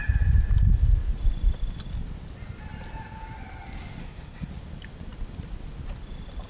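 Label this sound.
rooster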